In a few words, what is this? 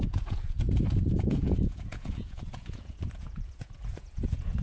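horse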